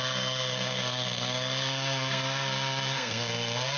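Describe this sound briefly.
Chinese-made two-stroke chainsaw running at high throttle, cutting through mahogany wood.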